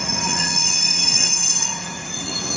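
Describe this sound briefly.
Freight cars rolling slowly past at close range: a steady rumble of wheels on rail with metal wheels squealing in shifting high tones that come and go throughout.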